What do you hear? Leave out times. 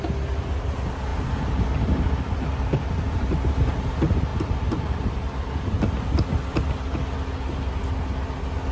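Diesel semi truck idling steadily, with scattered knocks and clicks of hands working on the trailer gear.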